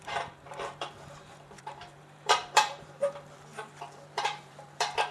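Steel spanner clinking and scraping against the heating element's terminal nuts and the stainless steel drum of an autoclave as the nuts are tightened: several short metallic clinks with a slight ring, in small clusters.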